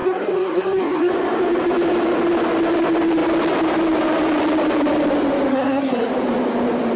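Moscow Metro train running loudly into the station, its motor whine falling steadily in pitch as it slows, over a constant rumble of wheels.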